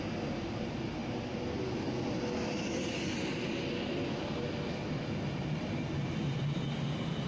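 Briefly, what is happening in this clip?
Class 390 Pendolino electric train pulling slowly out past the platform: a steady whine from its electric traction equipment over the rumble of its wheels.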